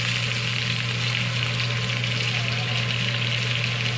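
Chicken pieces sizzling steadily as they fry in a skillet, over a steady low hum.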